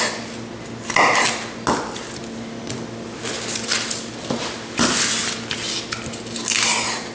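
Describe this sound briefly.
Chef's knife slicing through rolled collard green leaves on a bamboo cutting board: irregular crunching cuts and knocks of the blade on the board.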